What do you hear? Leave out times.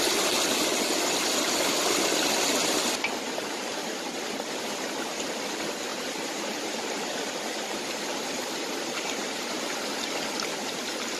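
Stream water rushing over rocks.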